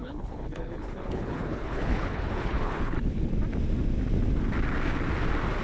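Wind buffeting the camera's microphone in flight on a tandem paraglider: a loud, steady rumble of airflow that swells about two seconds in and again near the end.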